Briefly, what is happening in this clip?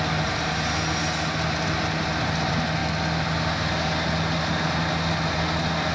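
Steady engine and tyre drone of a vehicle driving along a road, heard from inside the cab.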